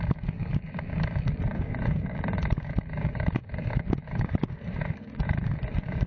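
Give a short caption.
Mountain bike descending a dirt trail at speed: a steady rumble of wind and tyre noise, with many quick rattles and knocks from the bike as it runs over bumps.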